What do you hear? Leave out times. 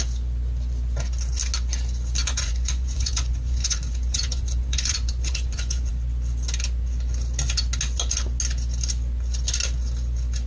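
Hands reassembling a plastic magnifying-lamp base: scattered small clicks and taps of plastic and metal parts as switches are seated and their mounting nut is worked with pliers. The clicks come thicker.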